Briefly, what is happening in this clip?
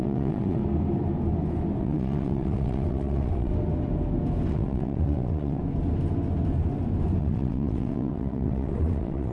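Bus engine and drivetrain heard from inside the passenger cabin.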